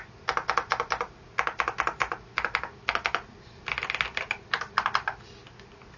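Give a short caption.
Typing on an EPOMAKER DynaTab 75 mechanical keyboard fitted with Wisteria switches: short runs of rapid keystrokes separated by brief pauses.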